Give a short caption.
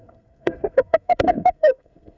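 Muffled underwater sound through a sealed camera housing while snorkeling: low thumps and swishes of water from fin kicks over a faint steady hum.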